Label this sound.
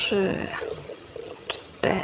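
woman's voice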